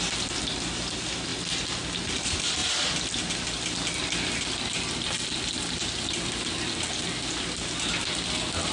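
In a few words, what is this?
frying pan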